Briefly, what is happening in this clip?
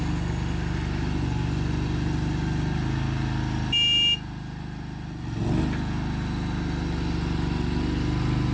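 Engine of a tracked stand-on mini skid steer loader running as it is driven and its bucket worked, the note shifting up and down as the load changes.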